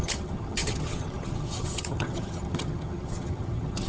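Trading cards being handled and flipped through by hand, with scattered light flicks and rustles of card stock over a faint steady hum.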